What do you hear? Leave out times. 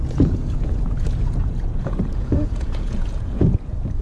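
Water splashing and sloshing around a kayak as a swimmer climbs aboard, with several short splashes over a steady rumble of wind on the microphone.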